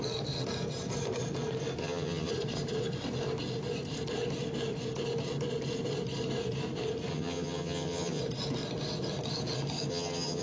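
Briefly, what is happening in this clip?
800-grit abrasive of a Work Sharp Professional Precision Adjust sharpener stroked back and forth along a clamped steel knife edge.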